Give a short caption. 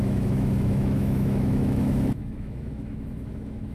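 Yard tractor engine running loud inside its cab.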